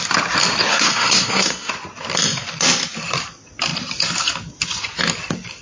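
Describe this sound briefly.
Wooden sketch pencils clicking and clattering against each other and their plastic holder tray as they are tipped out onto paper.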